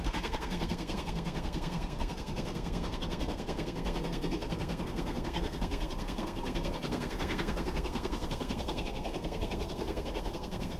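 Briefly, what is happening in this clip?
A 750 mm narrow-gauge train running along the track, heard from on board: a steady rumble and rattle with occasional clicks from the wheels.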